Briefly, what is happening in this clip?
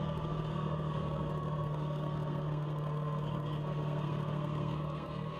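Kawasaki Versys 650's parallel-twin engine running steadily at cruising speed, picked up by a camera mounted on the bike.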